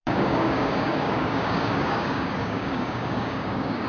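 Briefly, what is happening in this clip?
Steady noise of road traffic crossing a highway bridge overhead, a constant hum with no single vehicle standing out.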